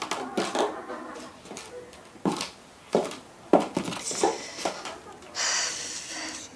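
A person moving about a small room: a run of light knocks and clicks about half a second apart, then about a second of rustling near the end.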